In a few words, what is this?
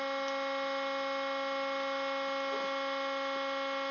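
power harrow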